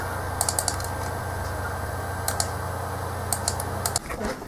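Computer keyboard keys clicking in a few short groups of two to four strokes, over a steady low hum that cuts off about four seconds in.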